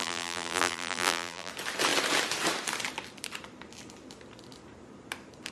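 Crinkling and crackling of plastic chip bags being handled and shifted about, dense for the first three seconds, then sparser crackles.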